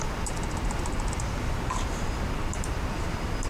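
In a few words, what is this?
computer mouse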